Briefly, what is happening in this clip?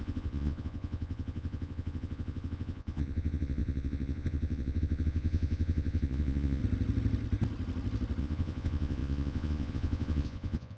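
Small commuter motorcycle's engine running steadily as it rides, a fast even throb.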